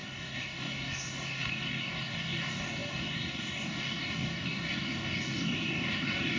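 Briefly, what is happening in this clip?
Sulzer-engined 060-DA (LDE2100) diesel-electric locomotive hauling a freight train.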